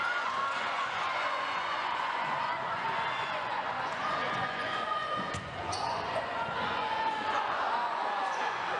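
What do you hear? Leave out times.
Basketball bouncing on a hardwood gym floor during a game, over steady chatter of many voices.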